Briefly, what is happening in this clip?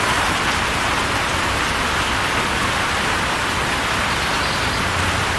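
Steady rain falling on a barn roof: an even, unbroken hiss with a low rumble underneath.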